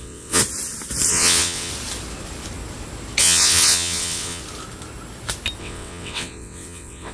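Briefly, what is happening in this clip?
Rustling of dry leaves and palm fronds underfoot in two short bursts, with a few sharp single knocks.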